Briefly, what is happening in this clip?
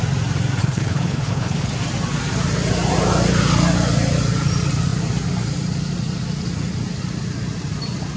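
Motor vehicle engines running with a steady low rumble.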